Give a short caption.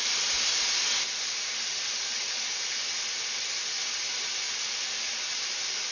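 Pork shoulder steaks searing in a hot, lightly oiled frying pan: a steady, loud sizzle.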